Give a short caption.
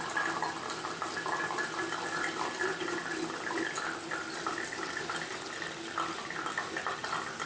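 Presto MyJo single-cup coffee maker with hot water pressed slowly by hand through a K-cup: a faint, irregular trickle of coffee coming through into the cup.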